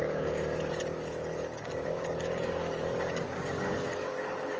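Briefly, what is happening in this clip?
Kinetic moped's 49 cc two-stroke engine running at a steady speed under way.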